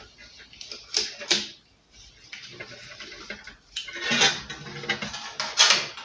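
Plastic recoil-starter pulley and its coiled spring, from a Subaru lawnmower engine, being turned by hand while the spring is wound back in: scattered sharp clicks and light scraping, with two longer scraping stretches about four and five and a half seconds in.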